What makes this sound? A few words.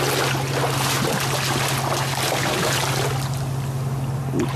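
fish splashing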